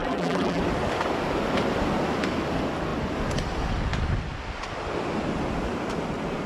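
Ocean surf washing on the beach, with wind buffeting the microphone; it gets slightly quieter about four seconds in.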